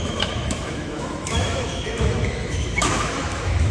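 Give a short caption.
Badminton rally in a large indoor hall.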